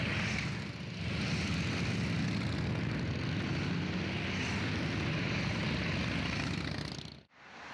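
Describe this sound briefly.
Engine and exhaust noise of passing vehicles: a Lamborghini Urus SUV, a group of Harley-Davidson V-twin cruisers and a Jaguar F-Type sports car, cut together.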